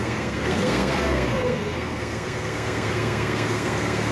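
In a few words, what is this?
truck engine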